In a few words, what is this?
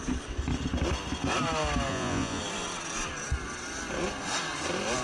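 motocross bike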